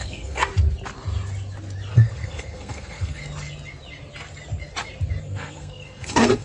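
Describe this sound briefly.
Handheld movement in a straw-bedded rabbit pen: scattered light clicks and rustles with patches of low rumble from handling of the phone.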